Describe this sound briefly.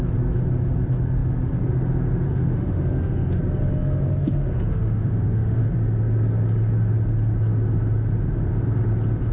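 Volkswagen Polo heard from inside the cabin while driving: a steady low engine drone with road and tyre rumble, its pitch stepping up and down a few times as the revs change.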